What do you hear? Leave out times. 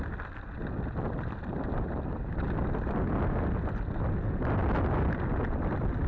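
Heavy wind buffeting on a head-worn camera microphone during a fast mountain-bike descent, mixed with the steady clatter and rattle of the bike rolling over a rocky trail.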